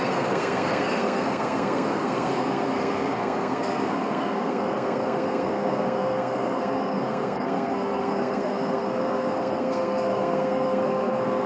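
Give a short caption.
ÖBB Class 1044 electric locomotive passing slowly at close range.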